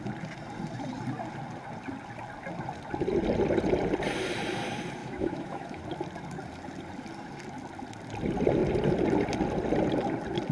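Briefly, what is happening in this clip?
Scuba diver breathing through a regulator underwater, heard through the camera housing.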